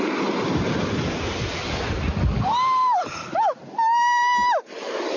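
Ocean surf breaking and washing up the beach, with wind on the microphone. About two and a half seconds in, a high-pitched voice squeals three times, the last squeal held for almost a second and louder than the surf.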